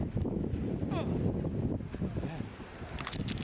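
Wind rumbling on a handheld phone's microphone, a steady low buffeting, with a few sharp handling clicks near the end.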